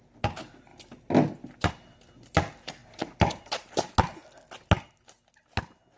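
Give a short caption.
A basketball bouncing and being dribbled: a string of sharp, uneven thuds, some in quick runs.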